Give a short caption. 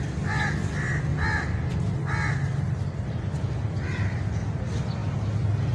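House crows cawing.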